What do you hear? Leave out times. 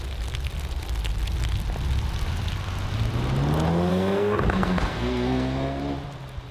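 Ford Focus RS's turbocharged four-cylinder engine accelerating past on a wet road.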